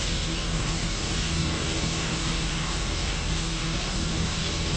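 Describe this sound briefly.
Helicopter engine and rotor running steadily: a loud, even drone with a low hum that holds the same pitch and level throughout.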